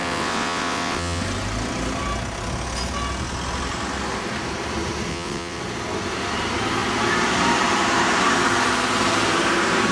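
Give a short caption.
Diesel vehicle engines running amid passing traffic.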